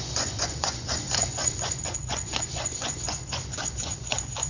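Potato masher working boiled potatoes in a pot, a quick even rhythm of strokes, about five a second.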